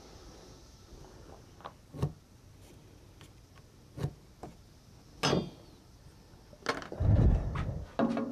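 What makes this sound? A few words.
bandsaw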